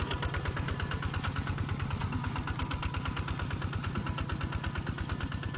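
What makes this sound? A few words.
walking tractor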